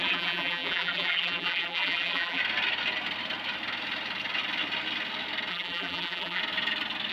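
Mahindra OJA compact tractor's diesel engine running steadily under load, driving a CEL MAK twin-drum rotary mower whose spinning drums are cutting through tall green stalks, a dense, steady mechanical noise.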